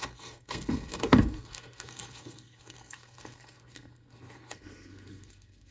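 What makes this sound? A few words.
pastry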